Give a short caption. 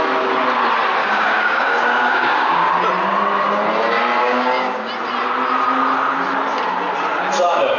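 Drift cars sliding through corners in a tandem run. The engines rev up and down constantly over the haze of screeching tyres.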